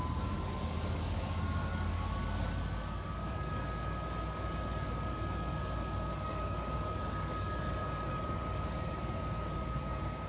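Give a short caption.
Tour helicopter's turbine engine and rotor heard from inside the cabin.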